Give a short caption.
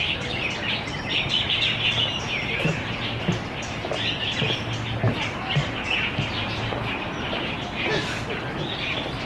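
Small birds chirping in woodland: many short, high calls overlapping continuously, faint overall.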